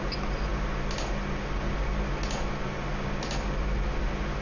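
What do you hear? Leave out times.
Computer mouse button clicking.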